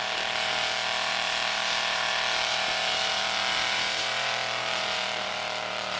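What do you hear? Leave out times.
Rat-rod hearse's engine held at high revs during a burnout, its rear tyres spinning and smoking on the pavement.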